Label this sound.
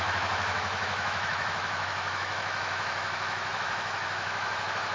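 motorcycle engine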